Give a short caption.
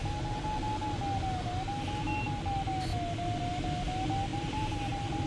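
Glider variometer's audio tone.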